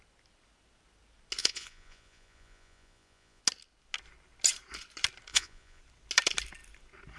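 Tiberius Arms paintball pistol firing single shots: a string of sharp pops at irregular spacing, a few in quick clusters, the loudest near the end.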